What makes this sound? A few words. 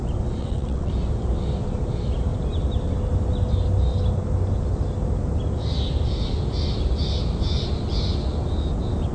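bald eagle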